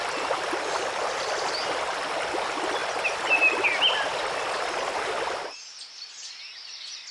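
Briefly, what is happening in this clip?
Birds chirping in short, scattered calls.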